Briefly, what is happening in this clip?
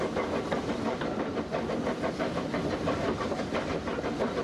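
Steam-hauled train running, heard from a carriage window: the locomotive working ahead with steady hiss and exhaust, and the coach wheels clattering over the rails.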